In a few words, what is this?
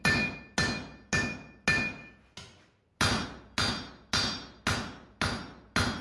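hammer and anvil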